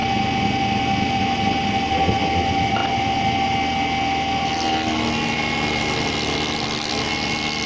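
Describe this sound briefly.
Wood spindle moulder running with a steady high motor whine.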